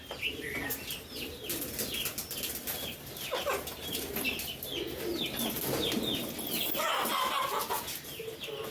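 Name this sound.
chicken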